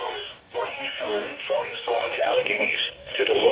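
Speech only: the NOAA Weather Radio broadcast voice reading the forecast, played through a weather radio receiver's speaker with the highs cut off.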